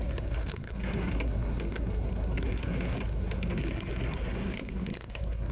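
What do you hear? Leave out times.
Off-road car tyre rolling slowly onto spiky rubber puffer-ball toys on asphalt, pressing them flat: faint scattered crackles and scraping over a low steady rumble.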